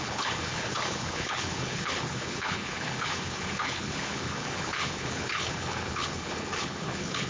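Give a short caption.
Pani puri (fuchka) dough discs deep-frying in hot oil in a large iron kadai.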